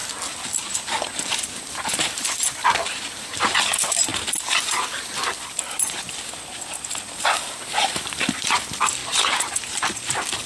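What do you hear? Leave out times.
Two dogs play-wrestling: short, irregular bursts of dog sounds and scuffling, some louder than others.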